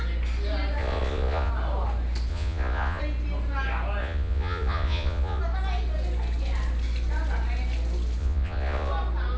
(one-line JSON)
{"title": "中福里, Guanshan Township - Vegetable wholesale shop", "date": "2014-09-07 11:30:00", "description": "in the Vegetable wholesale shop, small Town", "latitude": "23.05", "longitude": "121.16", "altitude": "228", "timezone": "Asia/Taipei"}